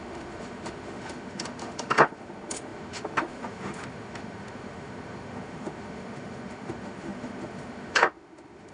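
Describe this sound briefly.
Scattered sharp clicks and taps of a screwdriver working the small screws that hold the heating element in a Hakko 802 desoldering handpiece, and of the handpiece being handled, over a faint steady hum.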